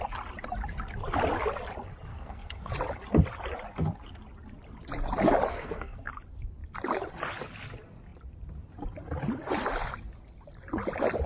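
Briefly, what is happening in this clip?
Kayak paddle strokes through lake water.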